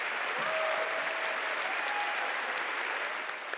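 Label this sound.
audience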